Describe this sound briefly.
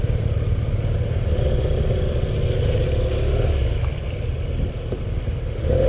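BMW 800 cc parallel-twin dual-sport motorcycle engine running as the bike is ridden over a rough, muddy dirt track, the engine note rising and falling with the throttle.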